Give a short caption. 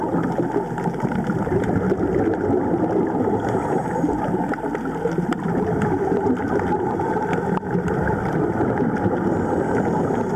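Steady, muffled underwater rushing and bubbling from a diver's exhaled air bubbles, breathing from a surface-supplied air hose regulator.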